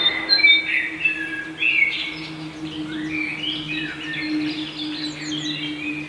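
Several small songbirds chirping and whistling in quick short phrases, some sliding up or down in pitch, over a faint steady low hum.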